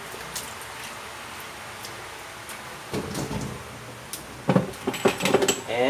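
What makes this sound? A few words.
kitchenware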